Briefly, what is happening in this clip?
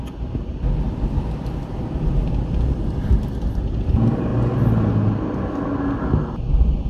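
Road traffic at an intersection heard from inside a parked car.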